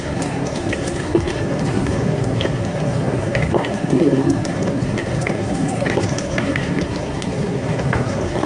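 Vietnamese spring rolls (nem rán) deep-frying in a pan of very hot oil: a steady sizzle with many small scattered pops and crackles, and a few sharper ticks.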